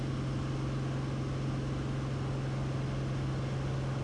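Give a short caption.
Cessna 180's six-cylinder engine and propeller droning steadily at climb power just after takeoff.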